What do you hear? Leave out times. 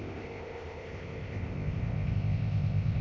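John Deere 4955 tractor's six-cylinder diesel engine running steadily under load while pulling an air drill, a deep even drone.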